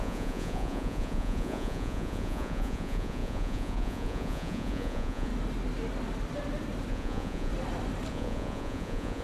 soundmap nrw: social ambiences/ listen to the people - in & outdoor nearfield recordings
hier - bahnhof ambiencen